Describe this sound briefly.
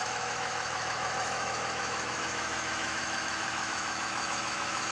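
The Cummins 5.9-litre inline-six turbo-diesel of a 1999 Dodge Ram 3500 idling steadily.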